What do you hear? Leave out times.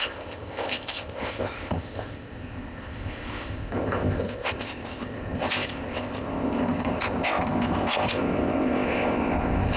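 Wrench work on the bolts of a new lower engine mount (torque rod).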